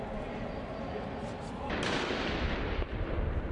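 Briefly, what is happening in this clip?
Emergency siren wailing, rising and falling over and over, over loud outdoor street noise.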